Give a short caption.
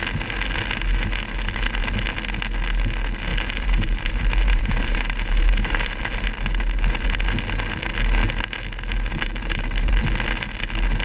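A car driving on a wet road in heavy rain, heard from inside the cabin: a steady rumble of tyres and road noise with a hiss of rain and water spray.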